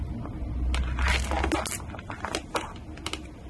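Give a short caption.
Thin insulated wires of a power-supply lead handled and twisted by hand.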